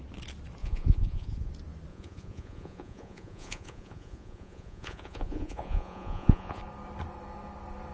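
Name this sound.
motorcycle fuel pump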